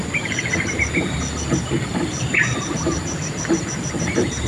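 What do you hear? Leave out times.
Steady high-pitched insect chirping, pulsing evenly throughout.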